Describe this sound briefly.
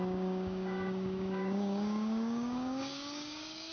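Twin-charged Nissan 350Z's 3.5-litre V6 running at a steady note alongside.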